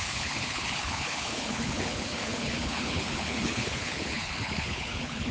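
Steady hiss of rain on a wet city street, mixed with traffic noise from the wet road, and wind buffeting the microphone low down.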